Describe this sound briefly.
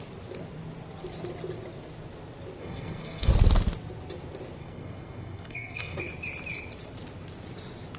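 Caged budgerigars.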